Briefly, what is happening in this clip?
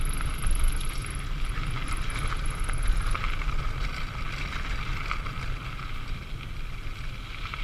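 Mountain bike rolling along a gravel trail: tyres crunching on the gravel, with wind buffeting the camera microphone and a few sharp rattles over bumps.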